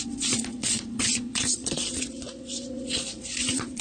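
A deck of Nature Whispers oracle cards being shuffled by hand: a run of irregular soft card clicks and flicks over a faint steady hum.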